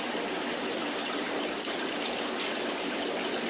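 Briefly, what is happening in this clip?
Running water from aquarium filters trickling and splashing, over a steady low hum of pumps.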